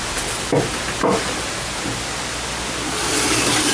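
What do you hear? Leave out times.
Two short, light knocks.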